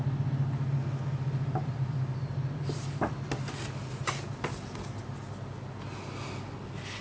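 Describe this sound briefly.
Gloved hands handling a fold-out paper booklet and a Blu-ray case: light paper rustling with several sharp clicks and taps.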